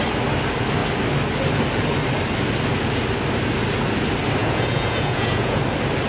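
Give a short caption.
Fish-processing machinery with conveyor belts running, a steady even hiss over a low hum.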